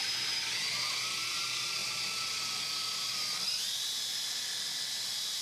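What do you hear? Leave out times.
Power drill spinning a brush attachment, scrubbing the old foam backing off a car headliner board.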